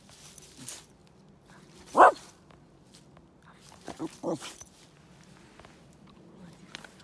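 West Highland white terrier barking: one loud bark about one and a half seconds in, then two shorter barks close together a couple of seconds later.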